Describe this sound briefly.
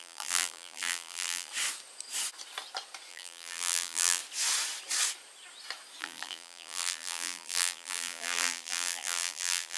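A hand tool working wood with quick, even back-and-forth rubbing strokes, one after another with short lulls between runs.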